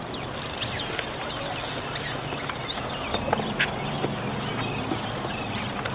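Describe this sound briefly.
A large cliff swallow colony calling continuously: a dense chatter of many short overlapping calls.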